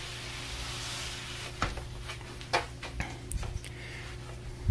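The bare metal chassis of a Macintosh SE/30, case removed, being turned around on a cloth-covered bench: soft rubbing, then scattered light clicks and knocks, and a dull thump near the end.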